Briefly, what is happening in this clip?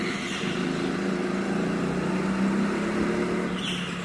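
Rental go-kart engine running hard around a track, its pitch rising and falling repeatedly as it accelerates and lifts off, with brief high squeals now and then.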